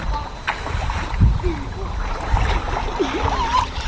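Uneven low rumble of wind buffeting the microphone outdoors, with faint children's voices in the distance.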